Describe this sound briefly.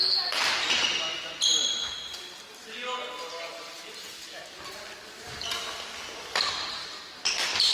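Badminton rackets striking shuttlecocks in a rally: sharp hits at irregular intervals, mixed with short high squeaks of court shoes on the wooden floor, echoing in a large gymnasium.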